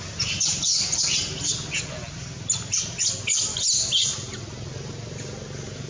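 Newborn baby monkey crying: a rapid run of about a dozen shrill, falling squeaks over three to four seconds. A steady low hum runs underneath.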